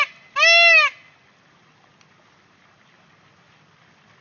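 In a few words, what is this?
peacock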